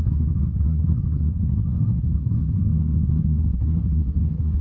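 Turbocharged Nissan VQ V6 in an Infiniti G35 idling steadily, heard close to the exhaust tips: a low, even idle with no revving, the engine still warming up after a cold start.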